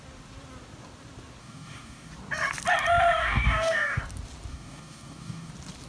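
Chicken calling: a run of arching, pitched notes lasting about two seconds, starting a little over two seconds in.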